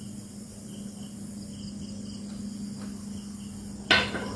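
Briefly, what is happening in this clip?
Crickets chirping in an even pulsing rhythm over a faint steady low hum.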